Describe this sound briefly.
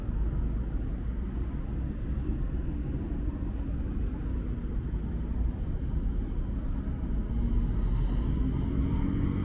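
Busy city intersection: a steady low rumble of passing cars and buses, with passers-by talking faintly in the background.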